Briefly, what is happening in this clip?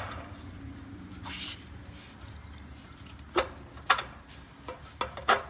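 Irregular metallic knocks, clicks and short scrapes as the steel tube of a heavy-duty upper shackle mount is worked into a freshly cut 2-inch hole in a truck's steel frame rail, a snug fit. A faint low hum runs underneath.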